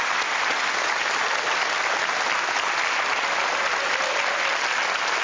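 Audience applauding steadily, a dense even clapping from many hands.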